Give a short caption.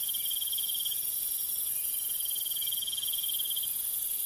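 Insect trilling.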